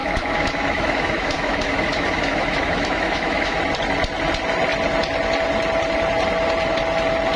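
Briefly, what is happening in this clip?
Large log band sawmill running steadily with a constant whine as its carriage carries a big wood slab through the blade.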